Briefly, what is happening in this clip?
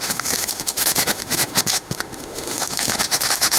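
Sandpaper rubbed by hand along a painted wrought iron bar: quick, irregular rasping strokes.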